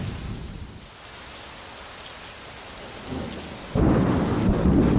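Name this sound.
thunderstorm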